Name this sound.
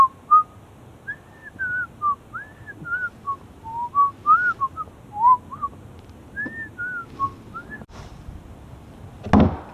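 whistling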